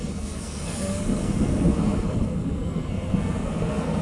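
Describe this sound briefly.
Hyundai HL757-7A wheel loader's diesel engine running under load, its pitch rising and falling, as the loader comes down a dirt slope pushing loose rock with its lowered bucket.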